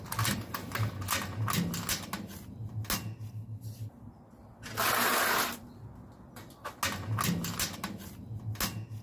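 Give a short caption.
Stainless-steel panels and frame of a folding camping grill clinking and clicking as it is unfolded and fitted together, with a few longer scrapes of metal sliding along metal.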